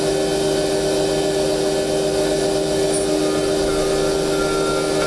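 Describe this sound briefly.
DMU50 CNC machining center's end mill cutting a pocket in 6061 aluminum.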